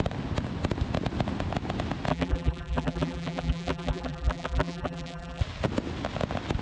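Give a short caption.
Aerial fireworks bursting in a rapid, unbroken string of bangs and crackles.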